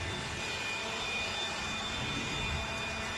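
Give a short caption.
A small electric motor, as in a shop vacuum or blower, whining steadily.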